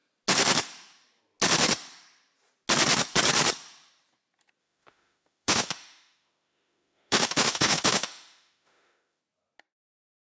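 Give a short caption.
Airsoft BB rifle firing.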